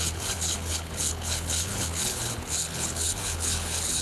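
Large conventional fishing reel being cranked hard, winding line in against a hooked shark, with a rhythmic rasping of about four strokes a second that stops near the end. The reel's clicker is still engaged.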